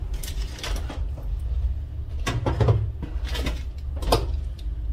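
Breaded onion rings being set into a nonstick air-fryer basket: a handful of soft taps and rustles, over a steady low hum.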